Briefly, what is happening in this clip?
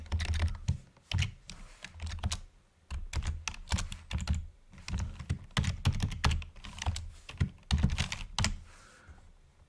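Computer keyboard typing in quick bursts of keystrokes.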